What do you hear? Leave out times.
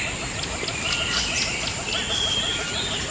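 Forest bird chorus: many birds chirping and calling over one another, with a fast trill underneath and a steady high hiss.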